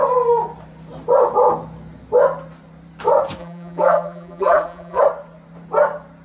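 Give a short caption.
A dog barking.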